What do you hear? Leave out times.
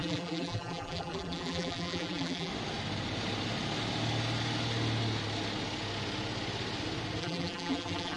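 Tractor engine running steadily, powering a batwing rotary mower (hydraulic folding-wing slasher) through its PTO shaft as it moves through tall grass and weeds.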